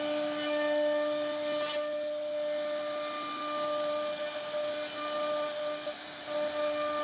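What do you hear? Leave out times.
CNC router spindle running as its bit carves a wooden panel, a steady high-pitched whine and hiss. A humming tone under it cuts in and out in short stretches as the machine moves.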